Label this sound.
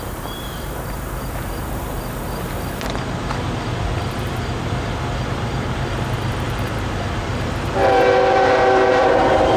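train horn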